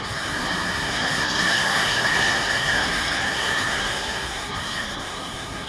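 Atlantic surf breaking over rock ledges: a rushing wash that swells over about two seconds to a peak, then slowly dies away as the water drains off the rocks.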